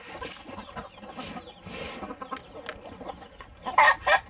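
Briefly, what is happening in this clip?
A flock of cheonggye chickens (Araucana-type green-egg layers) clucking while they feed.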